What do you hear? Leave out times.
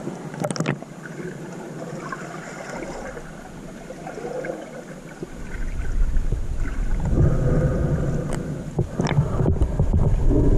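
Muffled underwater river sound heard through a GoPro's waterproof housing as a swimmer moves along the riverbed: low rumbling water movement that swells and fades, with scattered knocks and clicks against the case.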